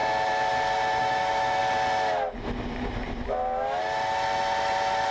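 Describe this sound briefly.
Steam locomotive's multi-note chime whistle, several pitches sounding together, blown for a road crossing in long blasts with short ones between. The pitch sags as each blast starts and stops.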